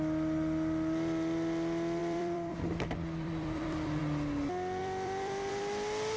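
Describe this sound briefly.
McLaren 750S twin-turbocharged 4.0-litre V8 running under acceleration and easing off. The engine note climbs, drops abruptly at gear changes, and slowly falls back between pulls.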